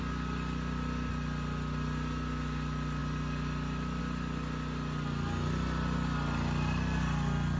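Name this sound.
lawn mower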